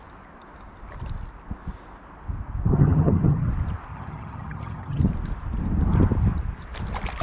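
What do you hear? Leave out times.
Wind gusting against the microphone in loud low rumbles that come and go, with water sloshing at the bank.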